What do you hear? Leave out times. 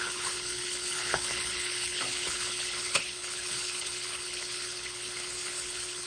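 Chicken drumsticks sizzling in oil in a stainless steel saucepan, turned with a wooden spatula that knocks against the pan a few times. A steady hum runs underneath.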